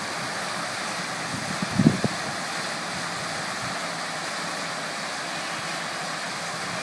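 Steady splashing and rushing of a tiered fountain's water jets and cascades. A brief low thump about one and a half seconds in.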